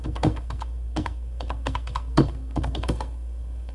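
Computer keyboard typing: about a dozen quick keystrokes over three seconds as a password is entered, then the typing stops.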